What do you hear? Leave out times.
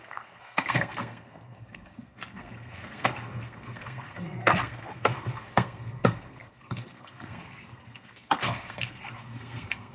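A claw hammer breaking chunks of ice in a chest freezer filled with water: repeated sharp knocks and clinks at irregular intervals, over sloshing water.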